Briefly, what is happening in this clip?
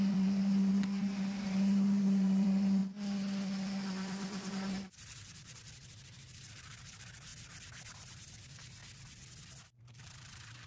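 An electric detail sander runs with a steady hum as it sands a wooden tool handle.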